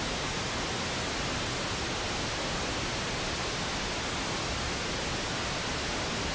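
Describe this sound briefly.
75-tonf kerosene–liquid-oxygen rocket engine firing at steady thrust during a long-duration burn: a loud, unbroken rush of noise, brightest in the upper range, with no change in level or pitch.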